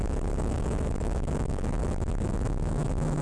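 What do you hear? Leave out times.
Turbocharged 3.4-litre flat-six of a Porsche 911 running under way, heard from inside the cabin.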